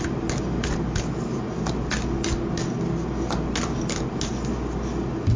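Tarot deck being shuffled by hand: a run of sharp, irregular card clicks, two or three a second, with a louder low thump near the end.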